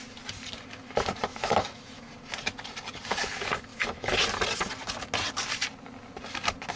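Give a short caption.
Rustling and crinkling of paper and fabric as a bead-embroidery kit's contents are pulled out of an envelope and laid down, with irregular light taps and crackles.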